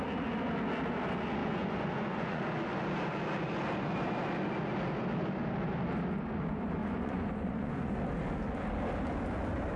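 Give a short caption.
A C-17 Globemaster III's four turbofan engines run loud and steady as it flies its display overhead. A high whine sits over the jet roar.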